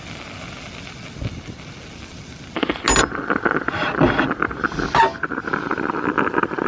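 Stainless-steel Bialetti stovetop moka pot clinking: its metal lid knocks shut about two and a half seconds in, followed by further metal and glass clinks as the pot is lifted off the gas stove's grate and coffee is poured into a glass of milk.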